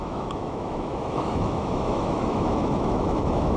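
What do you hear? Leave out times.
Surf washing up the beach around the microphone.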